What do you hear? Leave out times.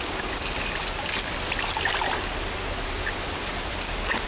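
A hooked carp splashing at the water's surface in a run of short, irregular splashes.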